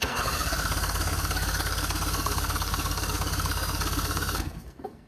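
Ski-Doo MXZ Renegade 600 SDI two-stroke twin cranked on its starter for about four seconds, an even, rapid pulsing that stops abruptly, without firing. It cannot catch: the fuel injectors are out of the engine on their rail, spraying into the open for a test.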